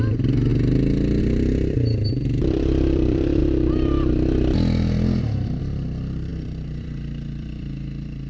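Quad bike engine revving as it pulls away, its pitch rising and falling with the throttle, then fading steadily over the second half as it drives off into the distance.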